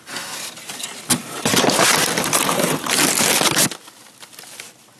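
Brown paper crinkling and rustling. It starts softly, grows loud after about a second and a half, and stops suddenly about four seconds in.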